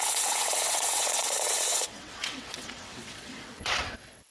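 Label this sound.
water tap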